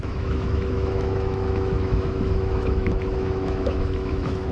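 A boat's motor running with a steady hum of several even tones that set in about half a second in, over a low rumble of wind on the microphone.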